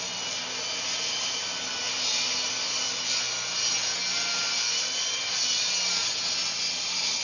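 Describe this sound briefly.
Ryobi benchtop table saw ripping a thick pallet board lengthwise along the fence.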